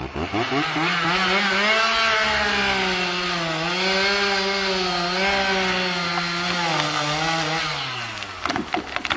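Chainsaw revving up and cutting into the base of a standing tree in a felling cut, its pitch wavering slightly under load for about eight seconds before it drops away. Several sharp cracks follow near the end as the tree starts to go over.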